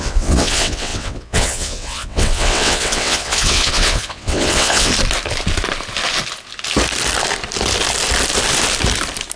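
Cardboard box flaps being opened and plastic air-cushion bubble wrap crinkling and rustling as it is pulled aside by hand, in bursts with a few short pauses.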